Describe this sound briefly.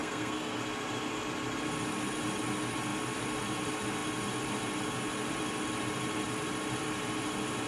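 Metal lathe running with a Shilen rifle barrel spinning in the chuck while a carbide insert takes a light turning pass of about 20 thousandths on the muzzle end: a steady machine hum with a few steady tones.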